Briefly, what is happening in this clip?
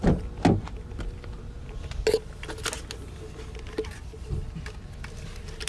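Keys jingling and a scatter of clicks and knocks as a person opens a car door and climbs into the driver's seat, with a faint steady hum underneath.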